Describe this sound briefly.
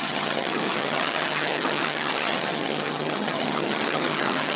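Small waves washing up on a sandy beach, the surf hiss swelling and easing in slow surges, with a breeze blowing on the microphone.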